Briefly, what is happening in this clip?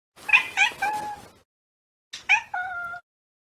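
Domestic cat meowing in short phrases of several quick notes, each note stepping down in pitch, with abrupt silences between phrases.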